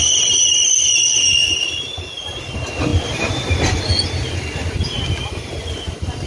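GO Transit bilevel passenger coaches rolling past, their wheels rumbling steadily on the rails. A high two-pitched wheel squeal is heard at first and fades out about two seconds in. A single sharp click comes about four seconds in.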